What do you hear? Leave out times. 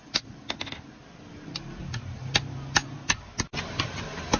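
Hand hammer striking a steel digging-tool blade on a block anvil with sharp metal-on-metal blows.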